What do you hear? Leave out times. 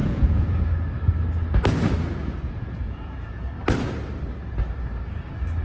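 Aerial fireworks bursting overhead.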